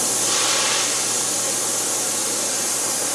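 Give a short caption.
Oxy-fuel cutting torch hissing steadily as its flame heats rusted truck bed bolts.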